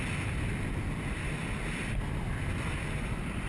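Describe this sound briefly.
Steady wind buffeting the microphone high on a parasail: a continuous low rumble with an even hiss over it.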